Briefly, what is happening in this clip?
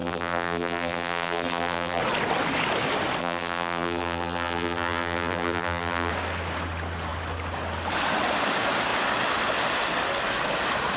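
Small waves washing in over the shallows and sand, each wash swelling and easing away in three long surges.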